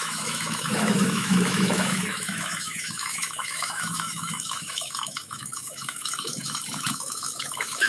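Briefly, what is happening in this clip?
Water splashing and dripping as a wet dog is washed by hand over a tub of water, with scattered clicks and knocks.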